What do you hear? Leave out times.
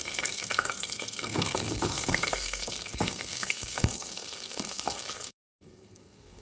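Green chillies and whole spices sizzling and crackling in hot oil in a pressure cooker, stirred with a wooden spatula: the tempering stage of a biryani.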